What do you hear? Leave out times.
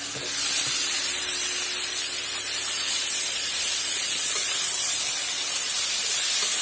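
Diced young papaya and spices sizzling as they are stir-fried in a wok, a metal spatula stirring and scraping through them.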